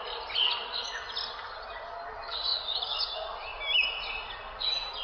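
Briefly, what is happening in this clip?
Many songbirds chirping over each other in a dense chorus. Short, sharp, high chirps repeat again and again over a continuous wash of softer calls, with some louder chirps standing out.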